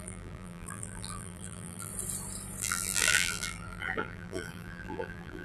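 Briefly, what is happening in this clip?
JCB backhoe loader's diesel engine running steadily as its backhoe digs and swings soil. Loads of earth and stones pour and clatter into the steel tipper bed, with knocks from the bucket and arm.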